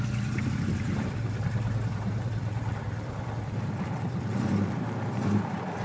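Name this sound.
V8 engine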